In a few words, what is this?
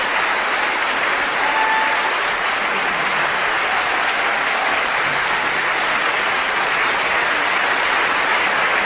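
audience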